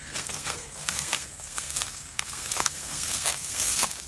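Footsteps through dry leaf litter and weeds, an irregular rustling with scattered sharp crackles, getting louder toward the end.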